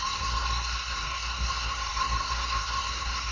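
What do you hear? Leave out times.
Conner CP2045 2.5-inch SCSI hard drive spinning with a steady high whine while its heads seek, reading the system as the computer boots. Its rubber head-stop bumper has been repaired, so the heads move freely.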